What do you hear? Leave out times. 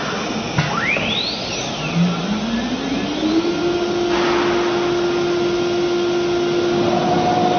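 CNC router spindle whining.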